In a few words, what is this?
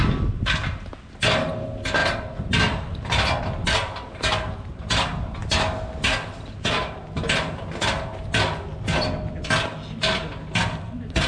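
footsteps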